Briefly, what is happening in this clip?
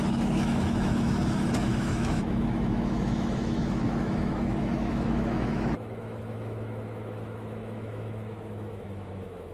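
Claas Jaguar 880 forage harvester running under load as it chops maize and blows it into a forage wagon, with the towing tractor's engine running alongside: loud dense machine noise with steady engine tones.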